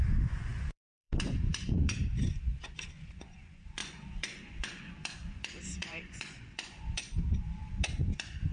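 Hammering: a steady series of sharp, ringing blows, about two to three a second, with a short pause partway through, over a low rumble.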